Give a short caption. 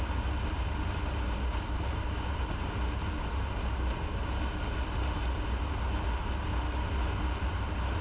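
Motorcycle riding along at a steady pace: engine and road noise run loud and even, with a strong low rumble underneath.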